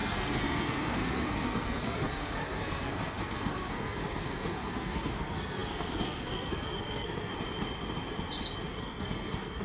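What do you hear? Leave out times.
Passenger train of the 08312 Banaras–Sambalpur Intercity Special passing on the far track.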